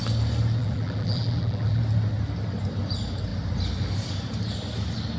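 A steady low mechanical hum, with a few short, faint high chirps over it.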